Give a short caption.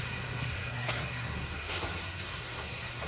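Railroad passenger cars rolling slowly past.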